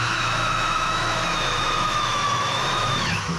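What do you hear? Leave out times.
Corded drill running under load with a round cutter pressed into the side of a steel fuel tank, the opening for a fuel sump: a loud screeching whine that wavers in pitch.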